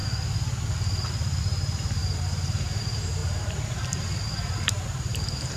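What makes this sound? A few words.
insect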